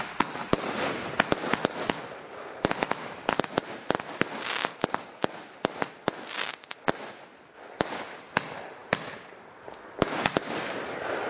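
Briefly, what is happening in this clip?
Consumer fireworks battery (cake), 'Himlens Tempel', firing: the sound starts at once and keeps up a dense run of sharp cracks and pops over a crackling hiss. It eases briefly a few times between volleys.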